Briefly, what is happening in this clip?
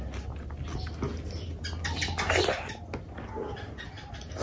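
Close-miked eating sounds of curry with meat: irregular chewing and mouth noises with scattered sharp clicks.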